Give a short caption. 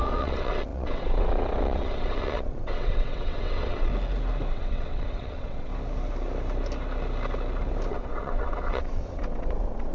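Engine and road rumble inside a moving car's cabin, heard steadily, with some speech mixed in underneath.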